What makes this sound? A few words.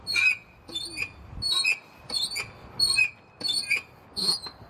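playground equipment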